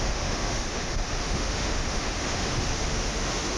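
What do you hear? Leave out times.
Steady rushing noise of water and wind aboard a moving boat.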